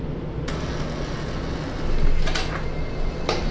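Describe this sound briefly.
New York City subway train in a station.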